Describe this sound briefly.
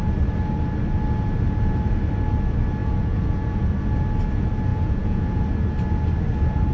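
Cabin noise inside a Boeing 787-9 on approach with its flaps extended: a steady, loud low rumble of engines and airflow, with a thin steady whine above it.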